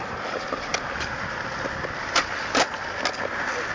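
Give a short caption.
Skateboard wheels rolling on concrete, a steady rumble broken by many sharp clacks of the board hitting the ground.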